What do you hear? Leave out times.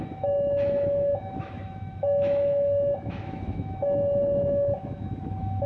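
Level-crossing warning alarm sounding a steady two-tone alternating ding-dong.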